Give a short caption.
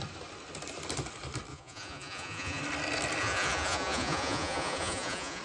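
Model HST train running on the track, its small electric motor and wheels whirring.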